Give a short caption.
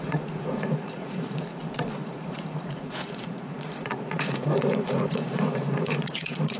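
A rock climber's metal gear clinking and his hands scuffing on the rock.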